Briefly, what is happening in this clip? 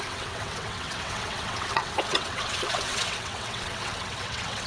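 Water rushing steadily through a partly cleared culvert opening, with a few sharp knocks and scrapes of a wooden-handled tool digging at the clog.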